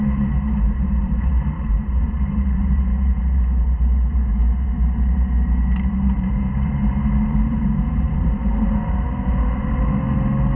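Porsche flat-six engine and road noise heard from inside the cabin on track. The engine note holds fairly steady, then rises in pitch in the last few seconds as the car accelerates.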